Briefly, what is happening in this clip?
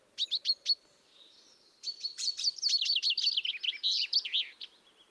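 Common chaffinch (Fringilla coelebs) singing.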